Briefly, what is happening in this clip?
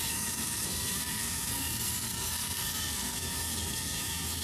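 Bacon-wrapped pieces of lake trout sizzling as they fry in a small pot on a propane camp stove, turned now and then with tongs. A run of sharp clicks comes first as the stove is worked.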